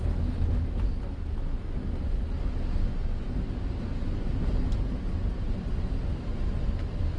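Loud, steady low rumble of a moving vehicle, with wind buffeting the microphone.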